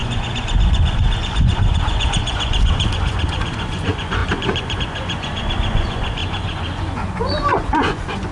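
A dog gives a few short, high, rising-and-falling whimpers about seven and a half seconds in, after a few dull thumps near the start. A rapid high trill runs in the background and stops about six and a half seconds in.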